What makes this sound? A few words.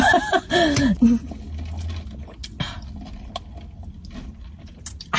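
laughter and eating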